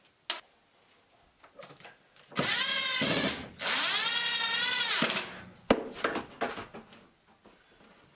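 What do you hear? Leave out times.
Cordless drill driving screws into the wall.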